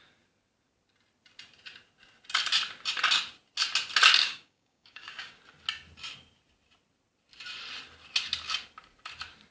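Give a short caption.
Wooden replica Tokarev SVT-40 rifle being handled, its parts clicking, knocking and clattering in irregular bursts with short pauses between them.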